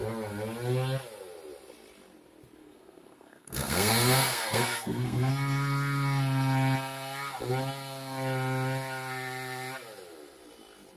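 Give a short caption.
Two-stroke chainsaw engine idling and being revved.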